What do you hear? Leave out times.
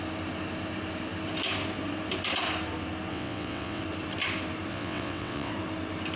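Hydraulic excavator's diesel engine running steadily as it climbs a steep bank in reverse.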